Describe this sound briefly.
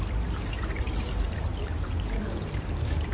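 Small decorative fountain running in a display pond: a steady trickle and splash of falling water.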